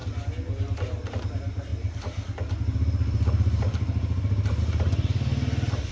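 A running engine with a low, fast-pulsing drone that grows louder about halfway through, with a few light metal clicks over it.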